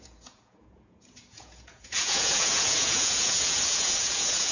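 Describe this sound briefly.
Sandpaper rubbing by hand on a plywood speaker cabinet.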